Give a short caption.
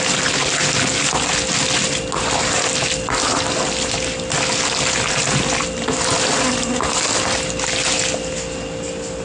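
Gloved hand mixing thick, wet kimchi seasoning paste with sliced radish, onion and green onions in a plastic bowl: a steady wet squishing and rustling with scattered sharp clicks.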